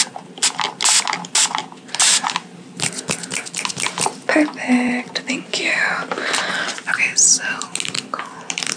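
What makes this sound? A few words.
spray bottle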